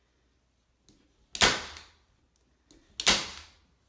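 Hand staple gun fired twice, driving staples through upholstery fabric into the wooden bench frame: each shot a faint click followed by a loud, sharp snap, about a second and a half apart.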